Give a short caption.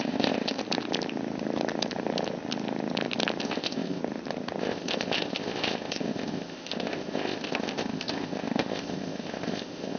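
Ginger-and-white kitten purring steadily close to the microphone, with many quick wet smacking clicks as it suckles and kneads on a sweater as if nursing, which the owner takes as a sign it misses its mother.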